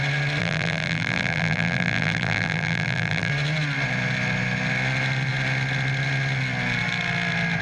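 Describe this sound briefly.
Off-road buggy's engine running hard at speed, heard from on board; the engine note dips briefly several times and climbs back up as the throttle eases and opens again.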